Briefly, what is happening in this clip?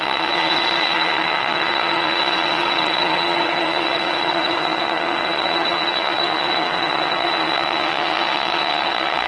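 Boeing 767 freighter's turbofan engines running at taxi power.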